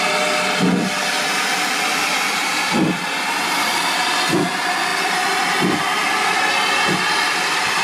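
Great Western steam locomotive pulling away from a standstill, with a steady hiss of steam from its cylinders. Six heavy exhaust chuffs come closer and closer together as it gathers speed.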